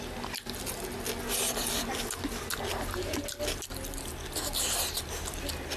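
Eating by hand: wet clicking mouth sounds of chewing, and fingers squishing and scraping rice mixed with oily mutton fat curry on a plate.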